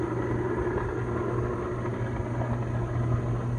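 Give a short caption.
Burning electrical substation: a steady low rumbling hum with a buzzing tone, even throughout with no bangs.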